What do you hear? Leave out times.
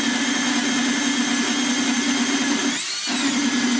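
Electric chainsaw on a homemade chainsaw mill ripping along a log, its motor whining steadily under load.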